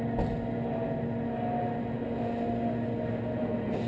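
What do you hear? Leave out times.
Large truck's engine idling with a steady hum.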